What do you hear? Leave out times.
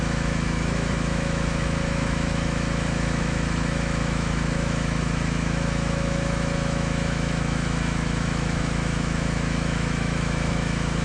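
Pressure washer's engine running steadily at a constant speed, an even drone that does not change.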